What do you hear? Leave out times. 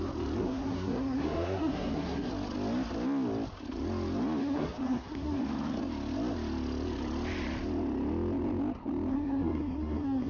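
Dirt bike engine working hard up a steep, rough trail, its revs rising and falling constantly as the throttle is worked. The power drops off briefly a few times.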